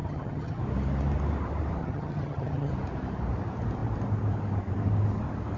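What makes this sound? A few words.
engine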